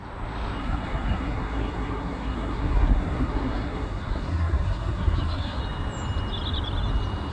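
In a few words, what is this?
ambience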